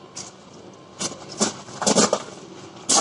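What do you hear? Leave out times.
Irregular light clicks, taps and rustles of hands and tools working around a clutch slave cylinder's bleeder valve and hose.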